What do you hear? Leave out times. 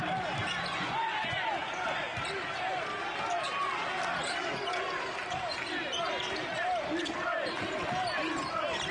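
Basketball being dribbled on a hardwood court during live play, mixed with voices and steady crowd noise.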